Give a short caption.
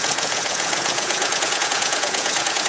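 Richpeace multi-head computerised embroidery machine running, its needles stitching in a rapid, steady clatter.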